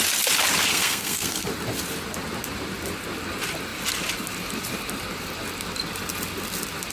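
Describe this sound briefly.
Open cooking fire of wood and dry palm fronds crackling under a wok, with two louder spells of dense crackling.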